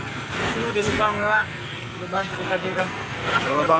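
Truck engine idling with a steady low rumble, under a man's short, broken-up speech.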